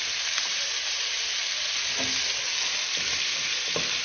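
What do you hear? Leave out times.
Chicken pieces with onion, tomato and green pepper sizzling as they fry in a metal pot: a steady hiss.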